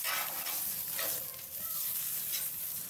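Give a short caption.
Sous vide steaks searing on a flaming grill.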